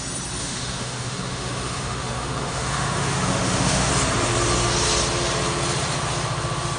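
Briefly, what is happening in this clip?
New Jersey Transit commuter train passing on curved track.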